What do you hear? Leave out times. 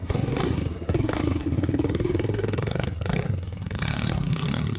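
Brand-new Kawasaki KLX110 pit bike's small single-cylinder four-stroke engine running.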